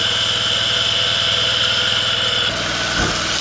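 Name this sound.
pressure washer engine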